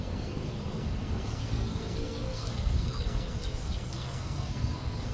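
Caged songbirds chirping and twittering: a rapid run of short, high chirps, thickest in the middle, over a steady low rumble.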